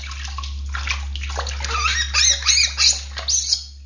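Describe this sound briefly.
A newborn baby monkey giving repeated short, high squeaks that rise and fall, in clusters, while water splashes around it in a metal bathing basin.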